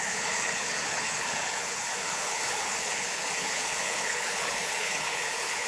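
Intermodal container freight train's wagons rolling past on the main line: a loud, steady rush of steel wheels on the rails, with a faint steady whine.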